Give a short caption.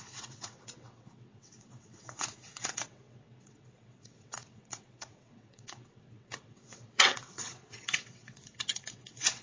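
Clear sticky tape being pulled off its roll and torn, and paper crinkling as it is taped down around the edges of a homemade paper squishy; a run of short rips.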